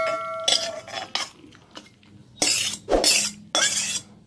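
Metal spatula scraping and knocking against steel cookware while a cooked pumpkin and pui shaak curry is scooped from the pan into a pot. A ringing metal tone fades out within the first second, followed by irregular clinks and scrapes.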